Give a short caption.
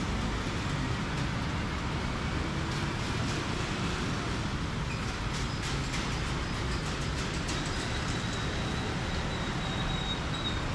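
Road traffic noise from motor vehicles.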